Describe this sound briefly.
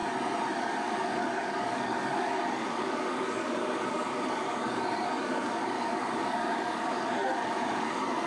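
Handheld gas blowtorch burning with a steady, loud hiss, its flame played over roast chicken skin to crisp it.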